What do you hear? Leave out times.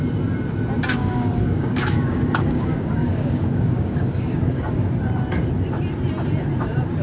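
Boeing 737 MAX 8 cabin at the gate: a steady low rumble of cabin air.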